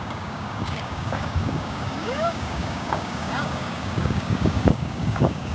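Wind rumbling on the microphone throughout, with a toddler's short babbling sounds and a few low thumps near the end.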